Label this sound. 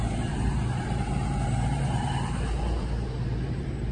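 diesel train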